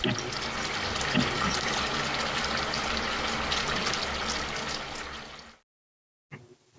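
A tiny spoon stirring a liquid coffee mixture in a miniature metal pot, with light clinks of the spoon against the pot. It cuts off abruptly near the end.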